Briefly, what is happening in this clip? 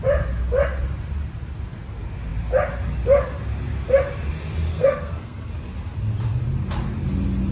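A dog barking in short, sharp pairs, about ten barks in all.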